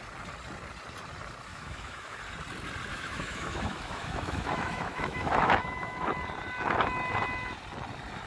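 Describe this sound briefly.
Dump truck engines running as the trucks move across the dirt.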